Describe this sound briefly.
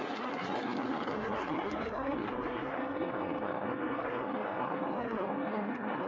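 F-16 fighter jet's engine noise during a display pass.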